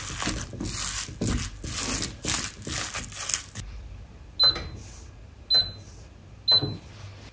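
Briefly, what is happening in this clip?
A spatula stirring a thick grated pumpkin and cheese mixture in a glass bowl, a run of irregular scraping strokes.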